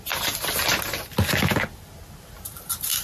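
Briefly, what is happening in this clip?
Plastic wax-melt packaging handled by hand: a stand-up pouch and a small clear plastic pot rustling and clicking in the fingers.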